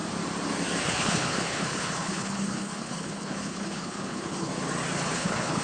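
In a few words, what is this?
ambient noise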